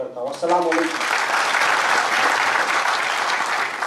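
An audience applauding, starting about a second in after a man's voice and continuing, easing slightly near the end.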